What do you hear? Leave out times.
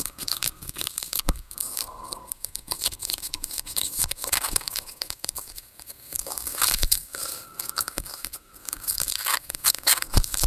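Teeth nibbling and biting on a wired earbud microphone and its cord held right at the mouth. It comes through as close, irregular crackling clicks and crunches, with a few sharper, louder bites.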